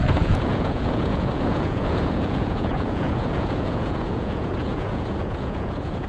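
Wind buffeting the microphone of a head-mounted action camera, with water rushing under a windsurf board planing at about 50 km/h. A steady noisy rush, loudest at first, that gradually dies away.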